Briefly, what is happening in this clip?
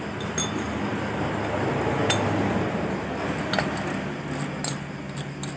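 Daiwa Bravia spinning reel being handled.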